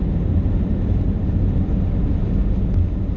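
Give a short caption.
Airbus A320 cabin noise heard from a window seat while rolling slowly on the ground: a steady, loud low rumble of the jet engines and wheels.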